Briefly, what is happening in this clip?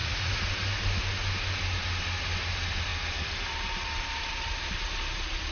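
Twin Suzuki outboard motors running steadily as the boat moves under way, a low engine hum under the rush of water and wind.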